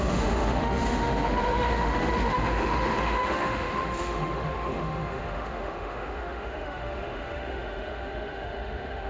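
A double-deck regional train hauled by a BR 147 electric locomotive accelerates away from an underground platform. The coaches rumble along with a slowly rising whine, and the sound fades from about three seconds in as the train pulls into the tunnel.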